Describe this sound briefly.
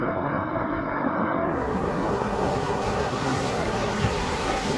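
River whitewater rushing steadily around a kayak in a rapid, close to the microphone.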